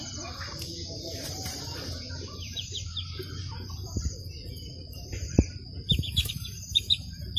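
Short, high bird chirps, sparse at first and then coming thick and loud in the last two seconds, over a steady high-pitched insect drone. A couple of dull bumps come just before the chirping picks up.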